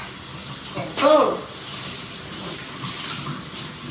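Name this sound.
water tap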